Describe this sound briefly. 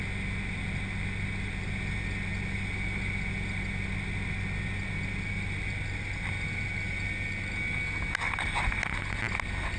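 Helicopter cabin noise heard from inside: the steady drone of the engine and rotor with a constant high whine.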